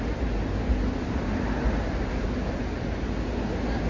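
Small waves breaking and washing onto a sandy beach, a steady surf with a low rumble underneath.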